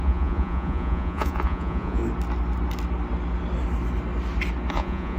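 A few scattered, faint small clicks of metal tweezers and lock pins being set down on a plastic pin tray, over a steady low hum.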